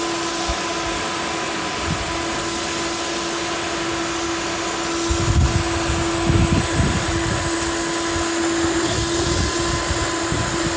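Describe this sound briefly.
A canister wet-and-dry vacuum cleaner runs steadily with a constant hum and hiss as it vacuums moss off roof tiles.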